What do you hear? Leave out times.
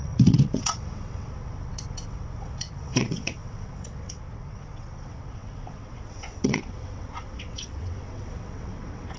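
Sharp metallic clinks and taps, in scattered clusters, from steel tools and a hole punch being handled and worked on a cast-iron hand press while bolt holes are made in a Klingerit gasket sheet.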